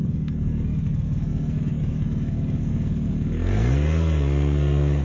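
Yamaha Bravo 250cc two-stroke snowmobile engine idling unevenly, then revved about three and a half seconds in, its pitch rising and falling back, as the sled is worked free of deep snow.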